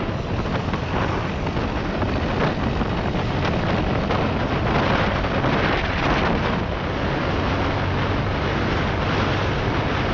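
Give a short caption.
Heavy wind buffeting on the microphone of a motorcycle ridden at highway speed, with its engine running steadily underneath.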